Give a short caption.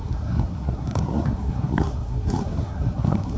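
Harley-Davidson Road Glide V-twin with a Stage II build (S&S 475 cam, Reinhart headers and 4-inch slip-on mufflers) running at low riding speed, a steady deep exhaust note with a few short sharp cracks scattered through it.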